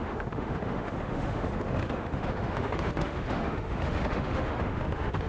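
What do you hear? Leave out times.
Wind from riding a motorcycle, blasting the microphone in a loud, steady low rumble of rushing air.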